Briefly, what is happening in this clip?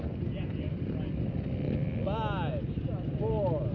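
Dirt bike engine idling at a standstill, heard close up from the bike, a steady low rumble.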